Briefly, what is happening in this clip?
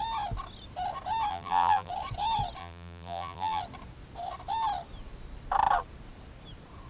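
Common cranes calling in flight.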